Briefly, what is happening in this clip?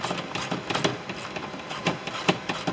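Hand ratchet with a 10 mm socket clicking in short, irregular runs as a bolt is backed out of a truck door panel.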